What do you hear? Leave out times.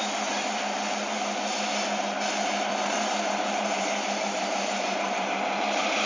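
CN freight train rolling past, a steady rumble and rattle of wheels and cars on the rails.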